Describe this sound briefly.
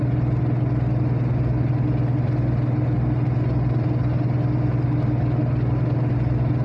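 A ship's diesel engine running steadily, heard from on board the ferry: an even, loud low hum with a steady higher tone above it, unchanging throughout.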